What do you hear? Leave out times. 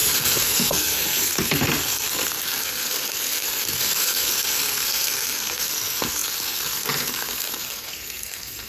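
Vegetables (potato, onion, carrot and green beans) sizzling steadily in a lightly oil-sprayed frying pan, with a few sharp knocks.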